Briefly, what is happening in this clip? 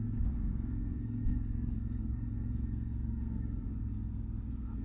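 Motorcycle engine running at low speed in town traffic, with rumble on the microphone. The engine note rises and falls gently with the throttle, and a few short knocks come through.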